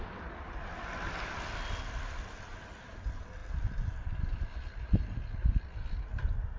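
Wind buffeting the microphone in irregular low gusts over a steady outdoor hiss; a broad rushing sound swells and fades about a half to two and a half seconds in.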